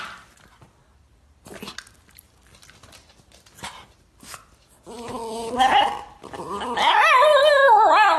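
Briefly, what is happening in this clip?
Shiba Inu howling: a series of long howls with a wavering pitch.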